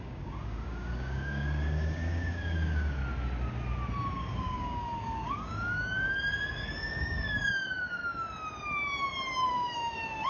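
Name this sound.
fire engine siren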